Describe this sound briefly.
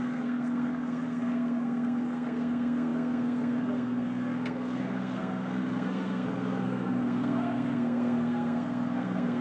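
Mega mud truck engine running hard at high, steady revs.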